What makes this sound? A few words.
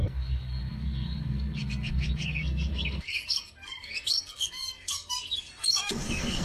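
animal calls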